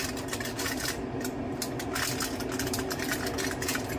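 Scissor blades clicking and aluminium foil crinkling as a piece of baked bibingka is snipped and pulled out of a foil-lined baking pan: irregular sharp clicks and crackles over a steady low hum.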